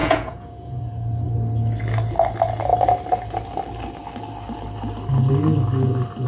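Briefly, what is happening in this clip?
Cola poured from a plastic bottle into a tall glass, splashing and fizzing as the glass fills.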